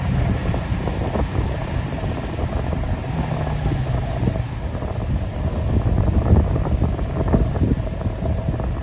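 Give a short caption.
Aircraft engines running out of sight.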